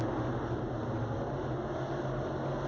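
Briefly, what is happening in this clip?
Several dirt late model race cars running laps together, their V8 engines making a steady, mixed drone.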